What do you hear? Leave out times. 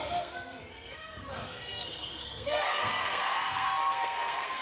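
Basketball game in a reverberant gym: the ball bouncing on the hardwood, sneakers squeaking and players' and spectators' voices.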